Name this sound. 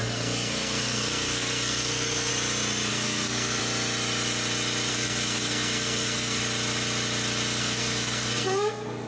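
air compressor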